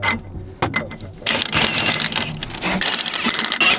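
Socket wrench ratcheting on rusty hub bolts. A few single clicks, then about one and a half seconds in, a fast, continuous run of clicking and rattling.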